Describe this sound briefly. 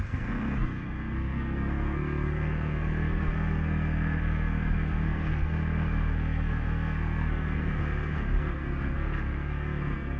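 CFMOTO CForce 500S ATV's single-cylinder engine running steadily under way on a trail.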